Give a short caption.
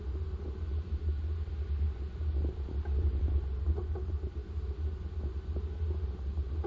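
Low, steady rumble of a vehicle driving along a rough concrete road, with road and wind noise on the camera.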